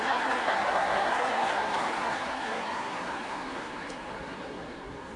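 A large congregation laughing together at a punchline, swelling about half a second in and then slowly dying away.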